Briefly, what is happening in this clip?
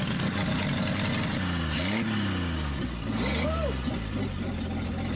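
1962 Ford F600's inline-six gasoline engine cranking on the starter.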